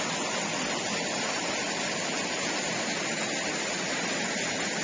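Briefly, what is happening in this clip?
Fast-flowing stream water rushing steadily over rocks, an even unbroken rush.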